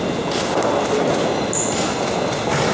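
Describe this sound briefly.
Murmur of many voices in a large room, with scattered clicks of camera shutters from photographers shooting a posed face-off.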